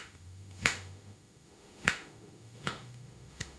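Four sharp, short pops from a hand and wrist massage, as the client's hand is gripped and worked with both hands; the first three are loud and the last is weaker.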